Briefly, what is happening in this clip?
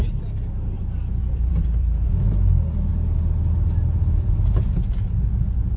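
Car engine and road rumble heard from inside the cabin as the car creeps forward in slow traffic, with a few light clicks.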